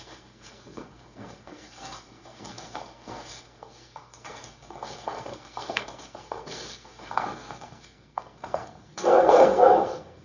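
Boxer puppies at play: scattered light clicks and scuffles with small growls and yips, then a louder play bark lasting about a second, about eight and a half seconds in.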